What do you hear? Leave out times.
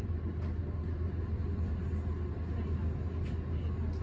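Steady low hum of room air conditioning, with a few faint light clicks.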